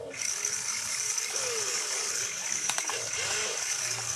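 RC excavator's electric gear motors whining and ratcheting as the boom and bucket arm move. A steady high whine runs under it, with a couple of sharp clicks about three seconds in.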